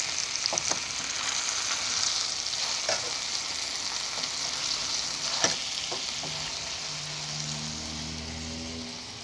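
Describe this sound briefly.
Boneless skinless chicken breasts sizzling as they fry in melted butter in a skillet, with a few sharp taps and clicks.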